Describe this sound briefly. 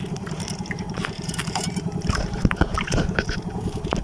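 A small boat engine running in a steady low drone, with scattered sharp clicks and knocks from the angler's jigging rod and Ocea Jigger conventional reel as he reels against a hooked yellowfin tuna.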